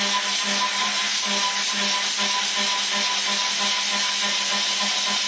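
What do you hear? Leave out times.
Haas CNC mill high-speed milling 1018 steel with an Iscar carbide end mill. The cut is loud and steady, with a sustained pitched tone over the hiss of the cutting.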